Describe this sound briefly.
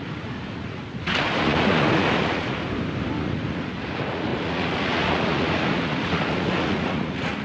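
Small ocean waves breaking and washing up a sandy beach.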